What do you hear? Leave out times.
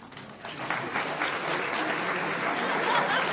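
A brief hush after the choir's final chord.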